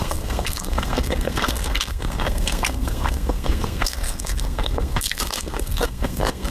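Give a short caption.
Close-miked eating: crunchy biting and chewing, with many quick, irregular mouth clicks, over a low steady hum.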